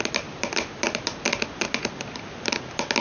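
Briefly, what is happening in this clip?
Long natural fingernails tapping fast and lightly on the plastic lid of an eyeshadow palette: a rapid, irregular run of sharp clicks with short light scratches mixed in.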